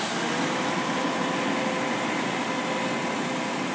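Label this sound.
fire truck engine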